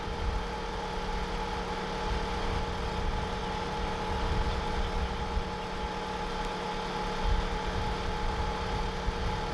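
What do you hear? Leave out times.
Airbus H145 D3 helicopter's twin turboshaft engines running steadily with the rotor turning on the ground: a constant turbine whine over a heavy low rumble and rotor beat.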